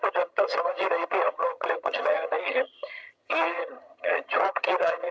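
Only speech: a man speaking Hindi into a handheld microphone, with short pauses between phrases.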